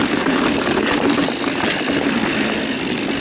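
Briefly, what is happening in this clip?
Mountain bike rolling along a dirt singletrack: a steady rumble of knobby tyres on packed dirt.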